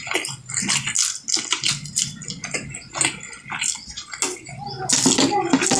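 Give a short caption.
Close-miked wet chewing and mouth clicks of a man eating rice and potato fry by hand.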